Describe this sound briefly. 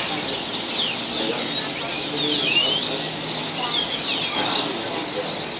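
Dawn chorus of small birds: many short, quick chirps and twitters that overlap throughout.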